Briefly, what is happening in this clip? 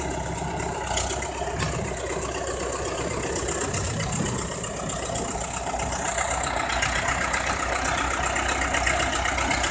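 Diesel engine of a BEML crawler bulldozer running steadily as the machine pushes wet soil with its blade.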